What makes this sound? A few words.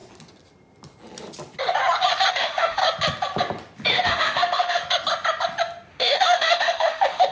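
toy cat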